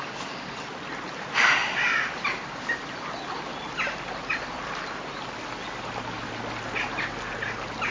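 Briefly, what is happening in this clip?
Birds calling outdoors.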